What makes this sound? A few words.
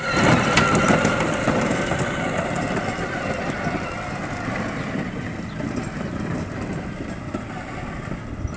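toy quad bike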